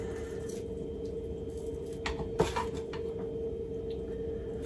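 A chef's knife and hands working a shallot on a wooden cutting board: a few light clicks and knocks about two and a half seconds in, over a faint steady hum.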